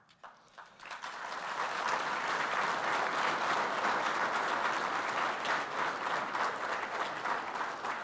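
Audience applauding: a few scattered claps at first, swelling within about a second into sustained clapping.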